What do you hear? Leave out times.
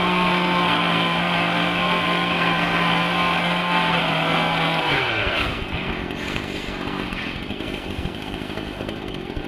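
Kawasaki 27cc two-stroke brush cutter engine running.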